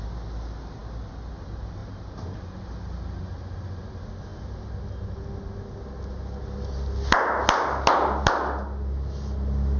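A steady low room hum, then about six and a half seconds in, four quick sharp hand claps within about a second.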